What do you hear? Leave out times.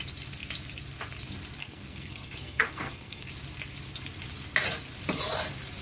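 Garlic sizzling in hot oil in a metal wok while a metal spatula scrapes and taps the pan in quick, repeated strokes.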